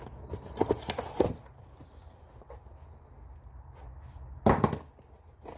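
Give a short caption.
A cardboard box being cut and torn open by hand and its packed contents handled: short sharp rips, crackles and knocks.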